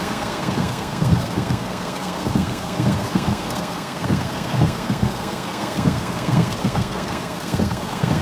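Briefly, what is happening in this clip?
Heavy tropical downpour pounding on a car's roof and windshield, heard from inside the car: a steady hiss of rain with a dense, irregular patter of low thuds from big drops striking the car.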